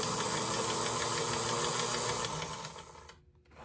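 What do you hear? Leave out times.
Lionel 773 Hudson locomotive's electric motor and gearing running with the wheels turning free, a steady mechanical whirr.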